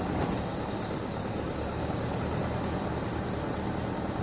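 A vehicle driving along a dirt road: steady engine hum under tyre and wind noise, picked up by a roof-mounted camera.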